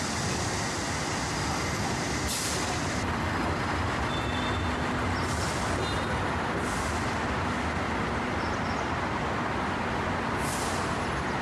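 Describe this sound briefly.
Steady road traffic rumble with buses, broken by several short hisses of air brakes.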